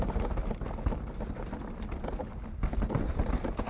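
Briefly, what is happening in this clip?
Norco Sight A2 full-suspension mountain bike ridden fast over a rough dirt trail: the tyres roll and rumble, with rapid irregular knocks and rattles as the bike goes over roots and rocks.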